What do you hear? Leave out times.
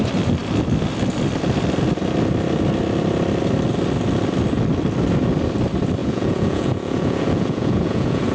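Motor scooter engine running under way, with wind rushing over a helmet-mounted microphone.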